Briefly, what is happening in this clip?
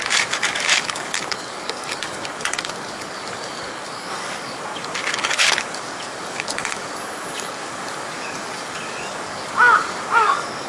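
Bursts of rustling and scratching as a bare branch is waved and dragged over dry leaves and wooden boards for a kitten to chase, with birds singing.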